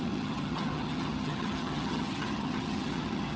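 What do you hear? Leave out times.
JCB 3DX backhoe loader's diesel engine running steadily.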